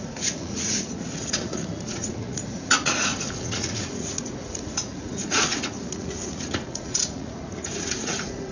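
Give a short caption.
Wood and charcoal fire crackling in a metal bucket stove.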